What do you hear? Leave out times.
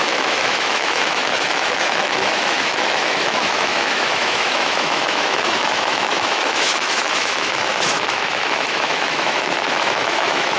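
Heavy rain falling steadily on grass and leaves.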